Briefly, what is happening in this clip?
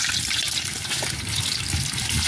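Boiled egg halves frying in hot oil in a wok: a steady sizzle full of small pops and crackles.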